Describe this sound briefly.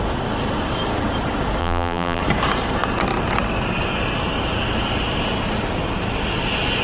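Vehicle driving slowly: steady engine and road rumble.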